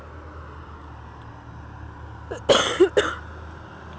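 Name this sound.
truck engine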